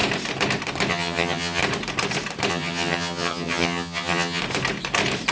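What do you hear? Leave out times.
Rapid, dense tapping and knocking of boxing sparring: gloves landing and feet shuffling on the ring canvas.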